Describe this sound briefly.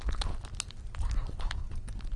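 Paper burger wrapper crinkling and rustling in several separate stretches as it is handled and folded back around the burger, with quieter bites and chewing in between.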